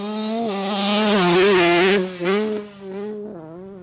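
Yamaha YZ125 125cc single-cylinder two-stroke motocross engine running hard at high revs, its pitch held nearly steady and loudest about a second or two in. The throttle is briefly chopped just after two seconds and again near three seconds, then opened back up.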